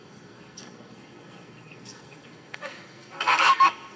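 Flamingos calling with goose-like honks: a few faint calls, then a louder cluster of honks near the end.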